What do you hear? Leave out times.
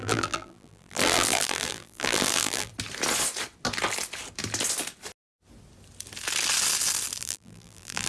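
Hands squeezing and pressing slime, giving sticky clicks and pops.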